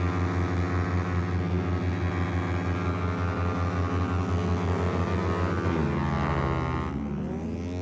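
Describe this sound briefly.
Sport motorcycle engine held at high revs in a stationary burnout, its rear tyre smoking.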